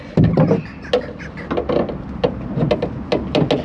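Metal corner-steady winder handle clicking and clinking against the steady's spindle as it is fitted on and turned: a scatter of sharp knocks, several close together near the end.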